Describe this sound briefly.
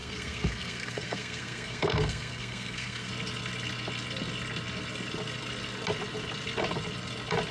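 Water pouring into a Maytag top-loading washer's tub as it fills, splashing onto wet cloths, over a steady low hum.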